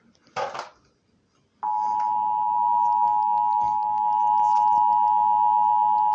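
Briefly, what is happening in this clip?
Emergency Alert System broadcast through a TV speaker.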